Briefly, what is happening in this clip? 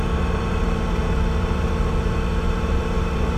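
Compact track loader's engine running steadily, powering the Vacuworx SL2 vacuum lifter's hydraulically driven vacuum pump as it draws vacuum on the lifting pad, with a steady low drone.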